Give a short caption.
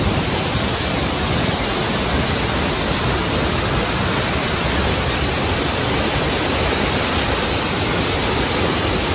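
Large waterfall rushing steadily into its plunge pool: a dense, even rush of water.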